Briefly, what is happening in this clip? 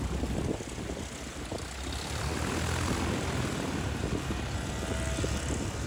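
Propeller aircraft engine running steadily, with a low rumble and two brief dips in level.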